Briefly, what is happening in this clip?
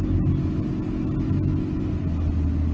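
Lobster boat engine running steadily.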